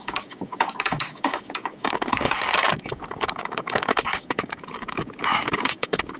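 Screwdriver turning out the bottom-plate screws of an Intel NUC mini PC: a run of small irregular clicks and scraping ticks, with denser scratchy stretches a couple of seconds in and again near the end.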